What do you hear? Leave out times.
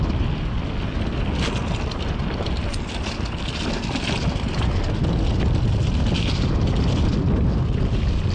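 Wind noise on the microphone of a mountain bike riding fast down a dirt trail, with tyres crackling over dry leaves and scattered clicks and rattles of the bike over bumps.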